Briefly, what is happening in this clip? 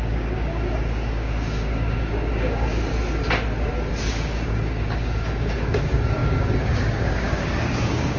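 Linkker LM312 electric bus standing at a stop.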